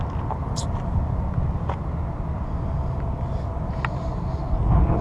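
Steady low outdoor background rumble with a few faint, scattered clicks and taps.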